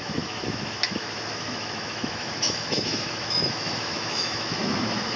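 Steady machinery drone with several short, high squeaks and a few light knocks about halfway through.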